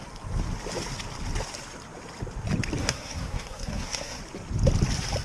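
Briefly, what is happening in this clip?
Wind buffeting the microphone and water slapping against a small boat's hull, with a hooked fish splashing at the surface.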